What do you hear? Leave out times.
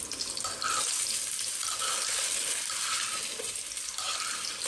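Batter-coated naan frying in hot ghee in a karahi: steady sizzling and crackling that slowly grows quieter, with a spoon stirring in the ghee.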